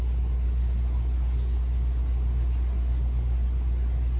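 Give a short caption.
Steady low mechanical hum with a faint hiss above it, unchanging throughout.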